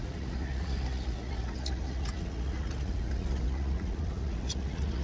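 Car driving with a window open: a steady low rumble of engine, tyres and wind, with a few brief clicks.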